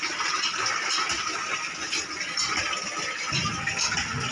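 Water running steadily in a hiss, with a few sharp knocks about a second apart, and low handling noise near the end.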